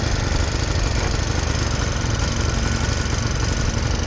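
49cc four-stroke motorized-bicycle engine idling steadily on choke just after a cold start.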